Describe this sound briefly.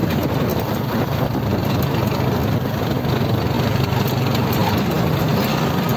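Motorcycle engine running steadily as it rides along a road, a continuous low drone with road and wind noise.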